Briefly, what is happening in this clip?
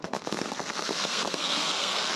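Aerial fireworks crackling.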